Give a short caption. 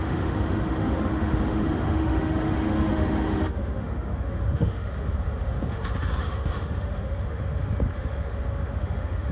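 Gleaner F2 combine running as it drives over the harvested field: a steady low engine rumble with a few light knocks.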